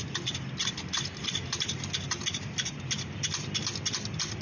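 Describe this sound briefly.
Two pairs of manual hedge shears snipping a hedge top.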